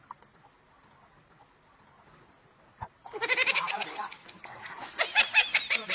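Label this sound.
laughter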